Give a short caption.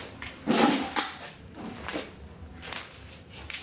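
Footsteps and rustling over plastic litter and debris on the floor.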